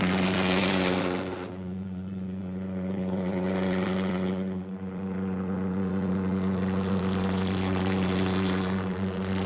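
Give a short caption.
Valveless pulsejet engines of a jet go-kart running.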